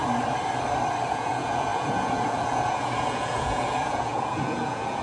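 Handheld hair dryer running steadily, a constant blowing rush with a hum in it, drying a wet dog's coat.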